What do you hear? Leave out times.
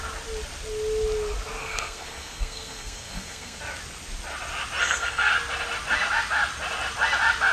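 Wild birds calling.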